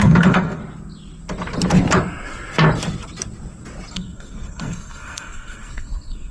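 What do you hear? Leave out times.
Metal parts of an air conditioning unit clanking and knocking as it is pulled apart for scrap.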